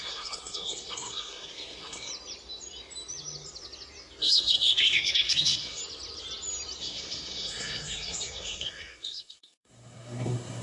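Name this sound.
songbird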